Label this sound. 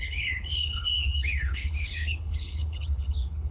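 birds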